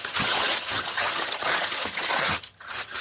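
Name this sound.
plastic bag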